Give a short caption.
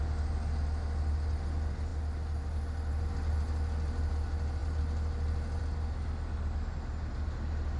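A 2004 Blue Bird 3800 school bus cruising at highway speed, heard from inside at the front: the International DT466E inline-six turbo diesel and Allison MD3060 automatic make a steady low drone, under road noise. A faint high whistle rises and falls in pitch.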